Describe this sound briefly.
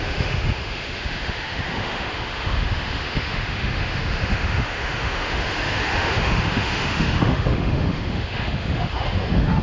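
Wind buffeting the microphone over waves breaking and washing onto a sandy shore, a steady rushing noise heavy in the low rumble.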